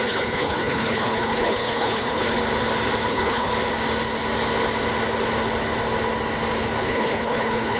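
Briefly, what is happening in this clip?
Steady drone of a moored ferry's engines and onboard machinery: a constant hum with several steady tones over a wash of noise, unchanging throughout.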